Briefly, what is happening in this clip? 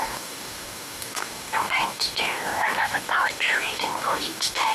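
A woman speaking in a whisper.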